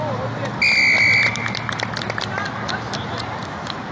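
Referee's whistle blown in one steady blast of under a second, about a second in, followed by a scatter of sharp clicks.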